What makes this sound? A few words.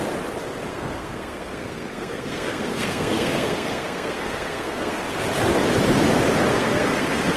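ocean waves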